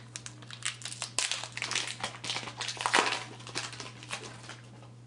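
Wrapper of an Upper Deck Series 1 hockey card pack crinkling as it is handled and torn open, with rapid crackles that die down about four seconds in.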